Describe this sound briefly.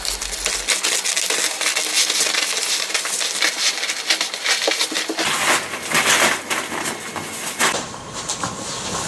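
Small electric air pump running with a steady hiss and a fast pulsing hum, deflating a PVC inflatable.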